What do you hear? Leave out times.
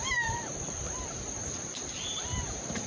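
Kittens mewing faintly, a few short rising-and-falling mews.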